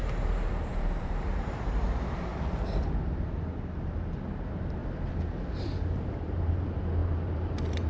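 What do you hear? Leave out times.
Road traffic rumbling low and steady under a steel road bridge, including a car driving past. Five or six short, sharp clicks stand out over the rumble.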